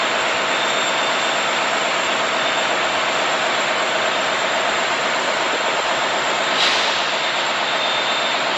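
A vehicle running close by: a loud, steady noise with a faint steady tone in it, building up just before and then holding level.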